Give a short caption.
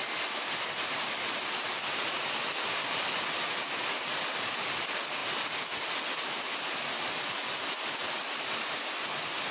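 Heavy rain pouring steadily onto banana plants, leaves and grass, an even hiss with no let-up.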